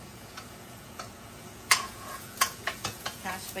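Minced garlic sizzling in hot oil in a wok while a spatula stirs it, with a few sharp clicks and scrapes of the spatula against the pan in the second half.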